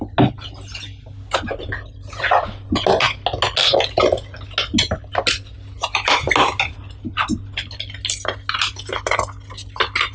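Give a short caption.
Cardboard box of a Zoom APH-4N Pro accessory pack being handled and opened.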